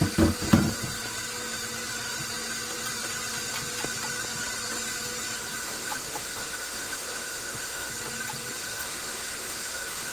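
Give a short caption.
A 6-quart, 575-watt stand mixer's motor whining steadily as its dough hook kneads bread dough.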